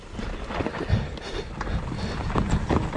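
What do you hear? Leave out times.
Mountain bike ridden down a rough dirt forest trail: a dense, irregular rattle and clatter of tyres, chain and frame over roots and stones, with wind rumble on the microphone.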